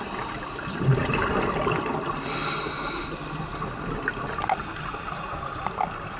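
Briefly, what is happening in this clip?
Scuba diver breathing through a regulator underwater.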